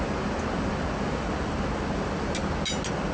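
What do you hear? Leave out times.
Steady cabin noise of a Boeing 777-300ER in flight.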